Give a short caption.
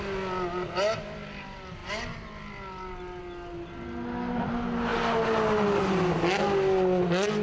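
Ferrari sports car engines revving hard as the cars pass one after another on a racing circuit. Each pitch climbs through a gear and drops sharply at the shift, swelling and fading with each pass.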